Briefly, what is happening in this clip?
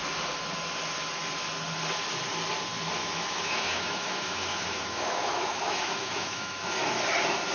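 Pressure washer running, its water jet spraying with a steady hiss against the car's bodywork.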